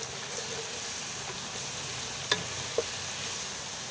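Sliced onions and garlic paste sizzling in oil in a pan, with a few sharp knocks against the pan as they are stirred, the two loudest about two and a half and three seconds in.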